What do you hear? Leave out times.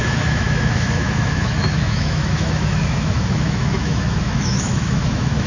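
Steady low hum of an engine running.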